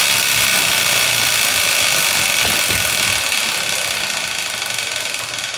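Motorcycle rear wheel spun by hand on a stand, freewheeling with a steady mechanical whir from its chain and sprocket. The sound starts suddenly with the push and fades steadily as the wheel slows.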